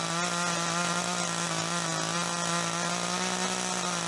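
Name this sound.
chainsaw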